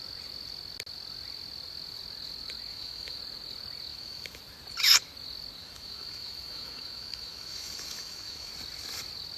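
Steady, high-pitched trilling of night insects such as crickets, running without a break. About four and a half seconds in, one short, loud, sharp sound cuts across it.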